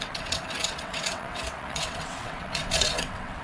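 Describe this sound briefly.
Light metallic clicking and rattling from a slide-hammer bearing puller as its T-handle and threaded shaft are turned and worked to set the puller in a motorcycle front wheel bearing. The short clicks come irregularly, with no heavy hammer blow.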